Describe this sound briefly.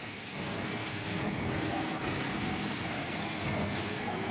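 Pegasus WT600 flatlock industrial sewing machine stitching a topstitch seam.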